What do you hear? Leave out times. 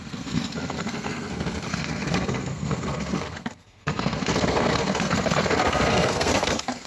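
A DIY track-driven remote-control snow plow running, its drive motors and tracks going as the blade scrapes along and pushes snow.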